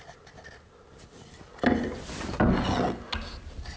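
Wooden cleat being handled on a wooden workbench: a sharp knock about two seconds in, then a second knock followed by about a second of wood rubbing and scraping against wood.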